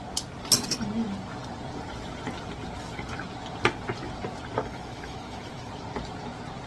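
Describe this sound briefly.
Wooden spoon stirring a thick chicken and potato stew in a pot.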